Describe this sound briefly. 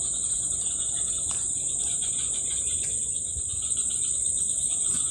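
Steady chorus of insects in riverside vegetation, a continuous high-pitched buzz that does not let up.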